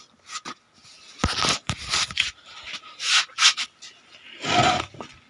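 Handling noises with the chainsaw's engine not running: a single sharp click about one and a half seconds in, then a string of short scrapes and rustles with quiet gaps between them.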